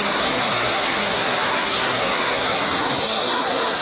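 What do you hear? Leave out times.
High-pressure wash wand spraying foaming soap onto a dirt bike's underside and rear wheel: a steady, unbroken hiss of spray.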